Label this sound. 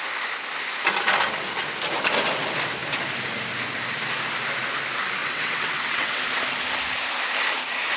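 wind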